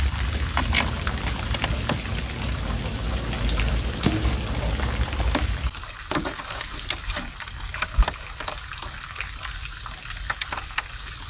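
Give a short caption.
Bamboo strips clicking and snapping as a conical bamboo fish trap is woven by hand.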